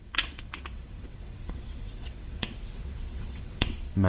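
Chalk on a chalkboard as a word is written: a quick cluster of taps and short scrapes about half a second in, then scattered single ticks, the sharpest just before the end, over a steady low room hum.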